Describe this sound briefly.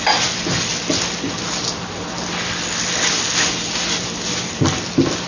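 Silicone spatula stirring and scraping food around a Gotham Steel copper-coloured non-stick frying pan, with a faint sizzle and a few light knocks of the spatula against the pan.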